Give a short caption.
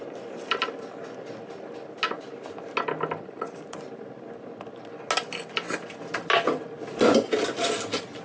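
Small glass cups being set down and shifted on a granite countertop: scattered light clinks and knocks.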